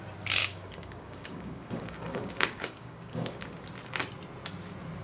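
Plastic shrink wrap around a box crinkling and crackling as a utility knife slices through it, in sharp, irregular crackles. The loudest comes about half a second in, and a denser run of crackling comes near the end.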